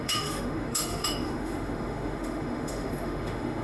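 Metal spoon clinking against a soup bowl: three sharp, ringing clinks in the first second and a half, then a few fainter taps.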